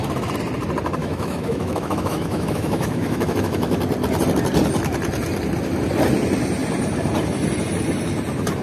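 KTM-5 (71-605) tram standing at a stop with its doors open: a steady low rumble from its running equipment. A fast clicking comes in between about a half and three and a half seconds in, and a faint rising whine sounds near the end.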